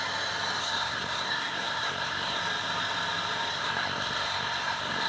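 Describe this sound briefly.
Metal lathe roughing a 316 stainless steel hollow bar: the spindle turning at about 440 RPM while the tool hogs off about 1 mm per pass at a heavy feed, with a steady hiss and a high whine.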